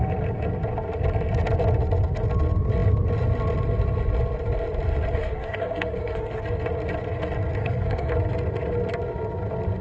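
Wind rumbling over a GoPro Hero camera on a high-altitude balloon payload in flight: a steady, low noise with no sharp events.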